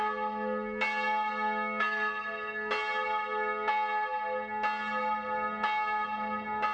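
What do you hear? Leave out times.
A single bronze church bell, cast in 2006 by Rudolf Perner of Passau with strike note A-flat, swinging and ringing.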